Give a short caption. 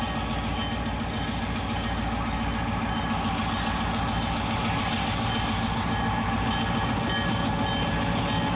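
Freight train of tank cars crossing a railway diamond. A heavy diesel rumble fills the first part.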